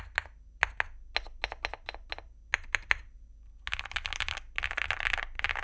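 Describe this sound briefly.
Typing on a Leobog Hi75 mechanical keyboard with a PC plate and full foam, fitted with MMD Princess V4 linear switches (45 g) and XDA-profile PBT keycaps.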